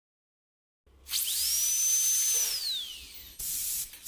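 High-speed dental drill whine: starting about a second in, it spins up to a steady high pitch over a hiss, holds, then winds down. A short burst of hiss follows near the end.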